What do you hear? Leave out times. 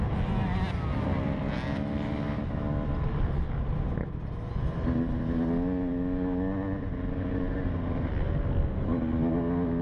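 Yamaha YZ125 two-stroke single-cylinder dirt bike engine revving up and easing off again and again as the bike rides along, with wind rumbling on the microphone.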